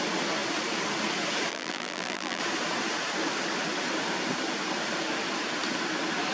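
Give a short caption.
Steady, even hiss of outdoor background noise, with a few faint ticks and no animal calls.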